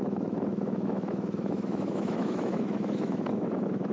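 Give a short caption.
Motorcycle engine running at a steady cruising speed while riding along a road, with wind rushing over the microphone.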